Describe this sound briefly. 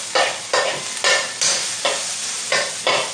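Food frying in hot oil in a pan while being stirred.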